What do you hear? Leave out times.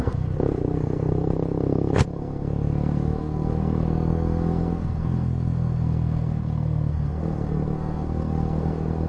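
Suzuki GSX-S125's single-cylinder four-stroke engine running in city traffic, its pitch climbing as it pulls and dropping sharply at each gear change, several times over.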